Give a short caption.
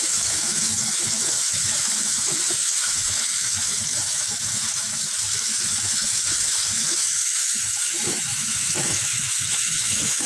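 Boiled green peas and curry leaves sizzling steadily in hot oil in a stainless steel kadhai.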